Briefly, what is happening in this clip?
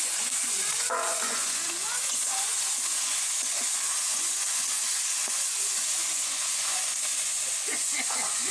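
Onions and garlic sizzling in hot oil in a kadai over a wood fire, with the scrape and clink of a steel ladle stirring them.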